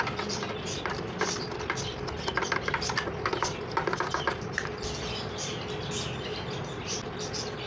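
Quick clicks and scrapes of hands working inside the plastic motor base of a Panasonic juicer during cleaning, busiest over the first half, over a faint steady hum.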